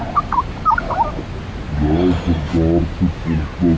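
A few short bird chirps in the first second or so, then a man's low voice in short wordless pulses from about halfway through.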